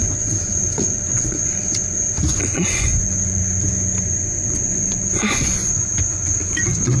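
A steady high cricket trill, with light rubbing and a few soft knocks as a spin-on fuel filter is threaded on by hand.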